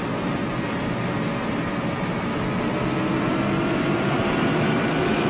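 Gas turbine of a Navy hydrofoil running under throttle during takeoff, its tones rising slowly in pitch and growing louder from about halfway through as the throttle is advanced.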